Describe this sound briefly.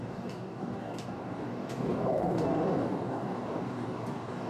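Kintetsu 9020 series electric train with Mitsubishi IGBT-VVVF, heard from on board while running: a steady rumble of wheels on rail, with a few louder knocks from the track along the way.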